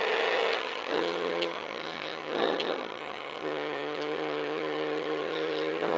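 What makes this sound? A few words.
car engine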